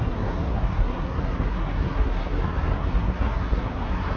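Steady outdoor background noise with a heavy low rumble and no distinct events.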